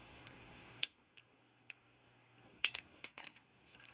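Small plastic and metal clicks as a Photon Freedom keychain light's battery compartment is pried open with a pen-cap tool. There is one sharp snap about a second in, then a cluster of clicks near three seconds with a brief metallic ring as the coin-cell battery is handled.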